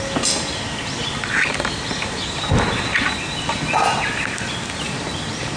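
Twigs burning in open flame in a small folding steel fire stove, crackling with a few short sharp pops scattered through.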